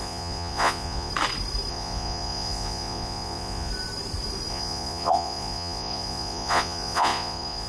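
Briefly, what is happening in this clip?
Rainforest insects trilling in one steady high note that shifts in pitch a couple of times, with a few sharp snaps or clicks scattered through.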